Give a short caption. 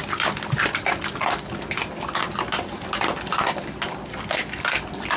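Small dogs crunching and chomping macaroni: many quick, sharp, irregular crunches in clusters, with short pauses between mouthfuls.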